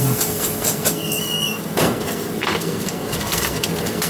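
Kitchen handling noise at a sandwich shop's electric contact grill: clicks and knocks of metal and utensils as a toasted sandwich is taken off the grill, over a steady electrical hum. A brief high squeak comes about a second in, and the loudest knock about two seconds in.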